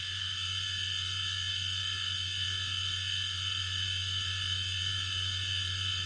Sound effects > Objects / House appliances
hd-spining
A broken hard disk spinning.
noise, machine, electric-motor